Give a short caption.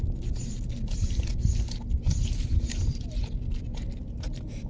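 A puppy and a cat eating from a pile of food on paper: quick, irregular chewing clicks, over a steady low rumble.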